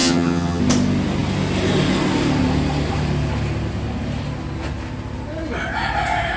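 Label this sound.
rooster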